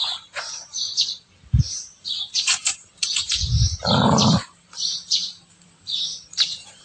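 Small birds chirping, short high chirps about twice a second, with a brief louder low noise about four seconds in.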